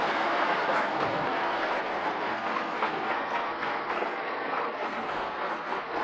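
Applause from a seated assembly of deputies, many people clapping together, loudest at the start and slowly dying down.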